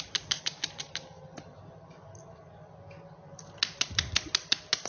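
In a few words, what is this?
clicking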